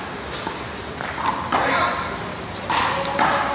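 One-wall handball rally: a small rubber ball is struck by hand and smacks off the wall, giving several sharp smacks spaced about half a second to a second apart.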